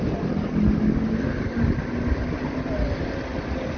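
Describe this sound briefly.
City street traffic.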